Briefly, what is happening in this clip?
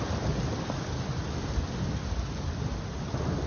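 Heavy rain pouring steadily.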